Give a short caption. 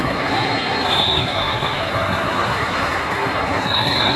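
Volleyball hall ambience: volleyballs being struck and bouncing on a hardwood court amid the steady chatter and calls of players and spectators.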